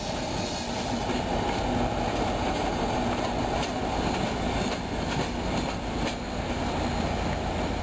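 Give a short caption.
Dv12 diesel locomotive with its SACM MGO V16 engine passing close by, the engine running loud and steady.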